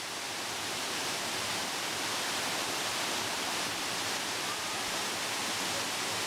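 Waterfall cascading in many streams down sloping rock, a steady, dense rush of falling water.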